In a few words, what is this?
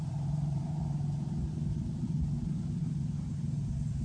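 golf cart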